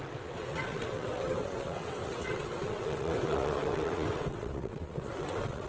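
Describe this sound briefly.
Taxi driving through city streets, heard from inside the cab with a side window open: steady engine, road and wind noise, with some voices.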